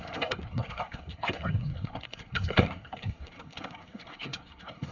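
Handling noises aboard a small fishing boat: scattered knocks, taps and clicks, with one louder knock about three seconds in.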